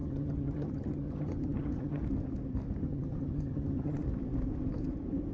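Wind buffeting the microphone of a handlebar-mounted camera on a road bike at race speed, with tyres running on the road; a steady, heavy rush with faint scattered ticks.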